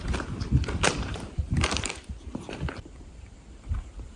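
Footsteps crunching on railroad-track gravel ballast, a few slow steps about a second apart that die away after about three seconds.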